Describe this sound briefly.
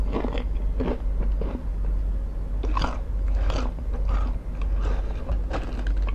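Close-miked crunching and chewing of potato chips in the mouth.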